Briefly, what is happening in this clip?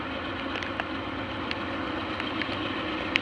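Amtrak passenger train led by two P42DC diesel locomotives passing close by: the locomotive engines grow louder as they come past.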